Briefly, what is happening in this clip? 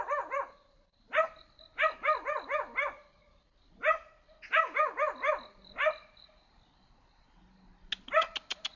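A dog barking.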